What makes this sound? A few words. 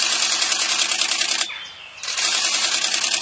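buzzing noise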